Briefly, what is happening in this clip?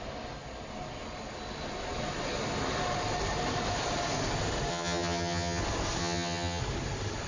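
Freight train passing at speed with a heavy, steady rumble.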